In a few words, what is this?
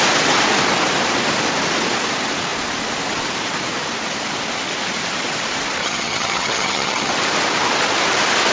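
sea waves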